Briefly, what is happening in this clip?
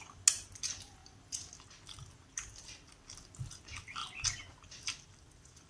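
Chewing and mouth smacks of rice and carp curry being eaten by hand, with scattered sharp clicks, alongside fingers gathering rice on a steel plate.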